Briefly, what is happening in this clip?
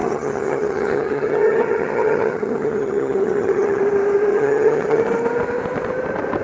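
Indoor go-kart running at speed, heard from on board, a whining motor tone that drops and climbs again several times as the kart slows for corners and accelerates out.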